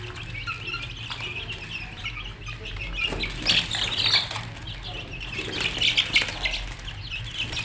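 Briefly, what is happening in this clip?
A flock of chickens clucking and calling, with several short bursts of wing flapping.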